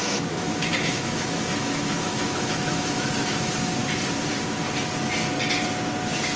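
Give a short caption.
Metal spatula and ladle scraping and clanking against a steel wok while stir-frying noodles.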